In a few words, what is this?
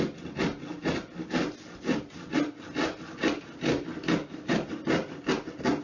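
handsaw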